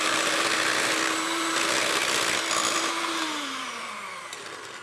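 Electric hand mixer whipping cream in a glass bowl, its motor whirring at a steady pitch. About three and a half seconds in it is switched off and winds down, the pitch falling as it fades.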